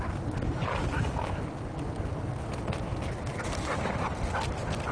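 A Portuguese Water Dog mix whining and yipping in many short, high bursts, with the odd hoof thud as a Quarter Horse gets up and trots on grass.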